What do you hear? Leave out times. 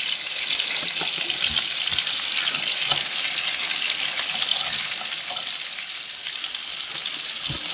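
Slices of sausage sizzling steadily in oil in a hot frying pan, with occasional short clicks and pops.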